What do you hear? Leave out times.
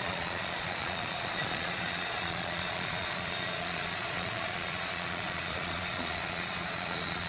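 Heavy-duty electric drill running steadily with a constant high whine, driving the gun mount's motor in reverse through its gearing so the quad 40 mm Bofors mount slowly rotates on its freshly greased turntable.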